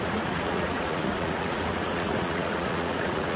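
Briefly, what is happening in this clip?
Stream water tumbling over rocks below a small waterfall: a steady, even rush of splashing water.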